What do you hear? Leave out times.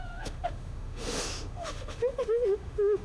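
A woman crying quietly: short, wavering whimpering sobs broken up by sharp sniffs and shaky breaths.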